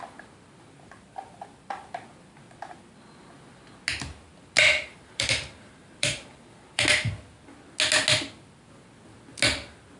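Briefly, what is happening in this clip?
Grey PVC pipe elbows and fittings being handled and pushed together: scattered hard plastic clicks and knocks.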